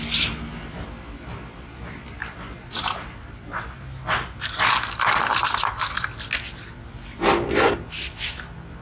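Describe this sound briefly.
Thin plastic tubs being handled.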